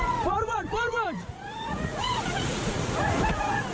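Whitewater rapids rushing around an inflatable raft, with the crew shouting over it in loud, arching calls. The two strongest shouts come about half a second and a second in, and weaker calls follow later.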